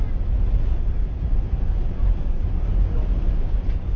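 Low, steady rumble inside the cabin of a four-engined jet airliner rolling along the ground after landing: the jet engines running and the wheels rumbling on the wet tarmac.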